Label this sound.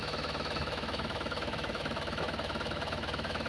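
car engine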